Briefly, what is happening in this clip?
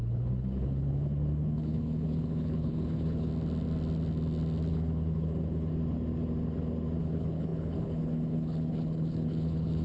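Cessna 150's four-cylinder Continental O-200 engine and propeller heard inside the cockpit at takeoff power.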